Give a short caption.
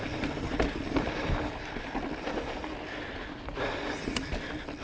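Mountain bike rolling along a dry dirt singletrack: the tyres hum and crunch steadily on the dirt, with scattered knocks and rattles from the bike over bumps.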